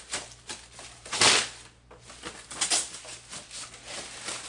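Plastic protective wrapping rustling and crinkling as it is handled, in irregular bursts, with the loudest rustle about one and a half seconds in.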